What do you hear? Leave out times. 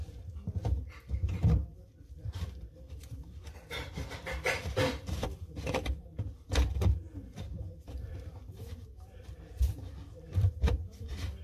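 Gloved hands rubbing and gripping a plastic sink drain trap: a rapid, irregular run of scrapes and small knocks.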